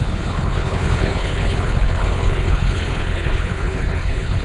Yong'an St., Changhua City - soundwalk
walking in the street, Traditional market and the Bazaar, Zoom H4n+ Soundman OKM II
8 October 2013, ~13:00